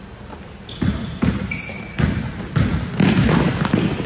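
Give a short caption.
Basketballs bouncing on a gym floor and sneakers squeaking in short high chirps as players move.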